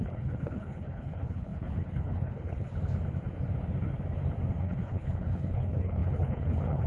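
A low, steady engine rumble mixed with wind buffeting the microphone.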